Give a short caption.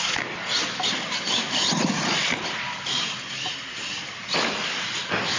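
Electric R/C monster truck driving on a concrete floor: the motor and gears whir in surges with the throttle and the tyres scrub on the concrete, with a few sharp knocks.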